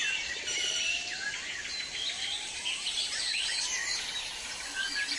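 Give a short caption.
Several birds chirping and calling over steady outdoor background noise.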